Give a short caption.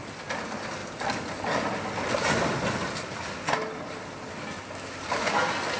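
Hydraulic excavator demolishing a brick building: its diesel engine runs steadily under a continuous clatter and crash of breaking masonry and falling debris.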